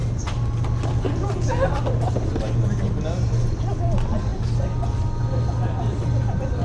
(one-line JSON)
{"title": "The College of New Jersey, Pennington Road, Ewing Township, NJ, USA - Outside of a TCNJ Residence Hall", "date": "2013-10-16 04:30:00", "description": "This was recorded outside of The College of New Jersey's freshman Wolfe Hall. It is early evening/mid-day and it is not particularly busy. The ambience is likely from a heating unit or other machinery nearby on campus.", "latitude": "40.27", "longitude": "-74.78", "altitude": "36", "timezone": "America/New_York"}